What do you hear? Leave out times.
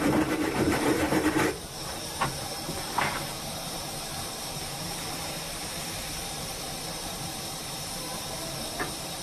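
Hot soldering iron sizzling on flux and solder on a metal part.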